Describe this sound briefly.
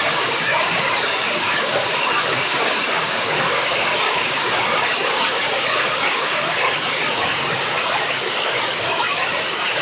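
Hailstorm: hailstones falling steadily and hitting the ground, countless small impacts merging into a dense, even hiss.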